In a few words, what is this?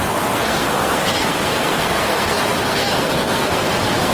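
ocean waves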